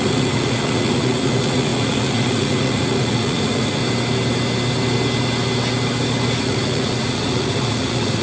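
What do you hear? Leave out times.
TIG welding arc running steadily on the bracket: an even hum with a hiss over it that holds without a break.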